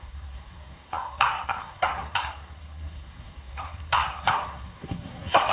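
Chalk writing on a blackboard: short strokes and taps, in groups of three or four with pauses between them.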